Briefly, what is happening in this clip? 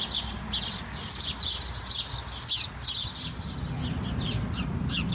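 House sparrows chirping.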